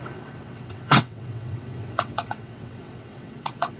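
Clicking at a computer: one sharp click about a second in, then lighter clicks in quick pairs, faint against a quiet room.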